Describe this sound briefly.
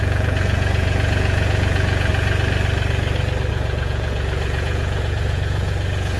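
Compact tractor's diesel engine idling steadily.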